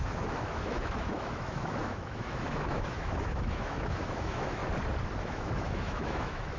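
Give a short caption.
Small waves lapping on sand in a steady wash, rising and falling gently a few times. Wind buffets the microphone with a low rumble.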